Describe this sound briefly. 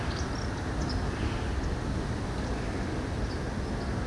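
Steady low rumble of distant traffic, with faint short bird chirps scattered through it.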